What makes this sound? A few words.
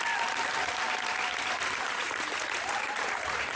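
applause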